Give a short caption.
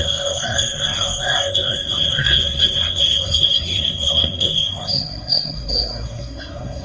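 Many birds calling from a tree canopy.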